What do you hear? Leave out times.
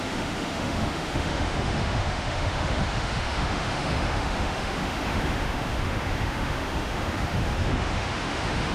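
Steady rushing roar of Khandadhar waterfall, a 244 m drop, heard up close as an unbroken wall of water noise. A rumble of wind buffets the microphone underneath.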